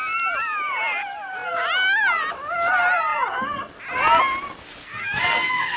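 Young red fox cubs whining and mewing: several high, wavering calls overlapping one another, with short breaks.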